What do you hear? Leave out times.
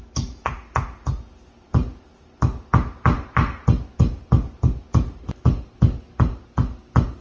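Stone pestle pounding toasted dried chilies in a stone mortar.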